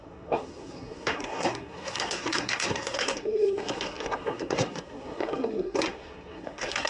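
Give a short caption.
Eggs being set into a clear plastic egg carton.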